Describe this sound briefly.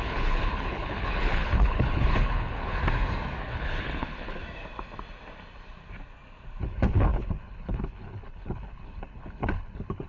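Double-stack intermodal freight cars rolling past at close range: a steady, loud noise of steel wheels on rail with a steady high tone underneath.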